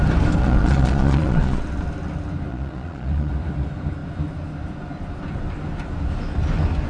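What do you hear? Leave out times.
Rhein-Neckar-Verkehr M8C-NF tram running.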